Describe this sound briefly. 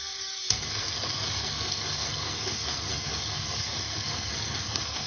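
Lego Technic electric motor running steadily, driving the front axle's gears and differential with a whirring gear noise.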